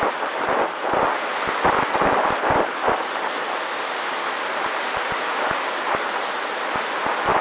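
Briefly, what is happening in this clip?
Wind rushing over the microphone of a camera mounted under the wing of an E-flite Conscendo Evolution RC glider, gliding with its folding propeller stopped.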